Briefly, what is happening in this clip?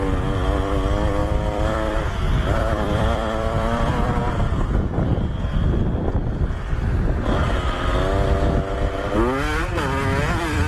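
KTM 125SX's two-stroke single-cylinder engine, heard on board, revving hard and climbing in pitch again and again, dropping back as it shifts gear or rolls off, over a steady rumble.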